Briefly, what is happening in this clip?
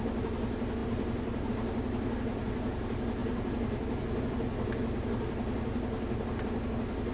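A steady low machine hum.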